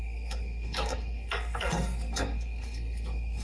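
A few light, irregular metal clicks and taps as factory captured-nut brackets are pried out with a flat-blade screwdriver and handled, over a steady low hum.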